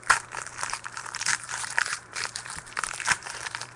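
Foil wrapper of a trading-card pack crinkling in the hands as it is opened, with irregular sharp crackles, the loudest about a third of a second in.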